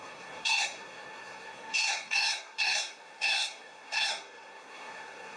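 Betet parakeet giving six short, loud, harsh screeching calls, each dropping slightly in pitch: one about half a second in, then five in quick succession about half a second apart.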